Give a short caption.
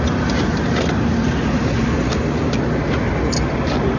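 Steady city street traffic noise, a low rumble of passing cars.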